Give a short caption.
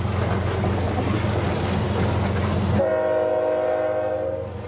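Freight cars rolling past with a steady rumble and wheels clacking over rail joints.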